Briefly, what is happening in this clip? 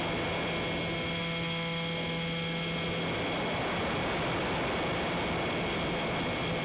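A model airplane's motor and propeller running steadily, heard through its onboard camera's microphone over heavy wind rush. The sound is loud throughout.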